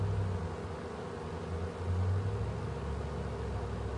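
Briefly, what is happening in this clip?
Ceiling fan running steadily.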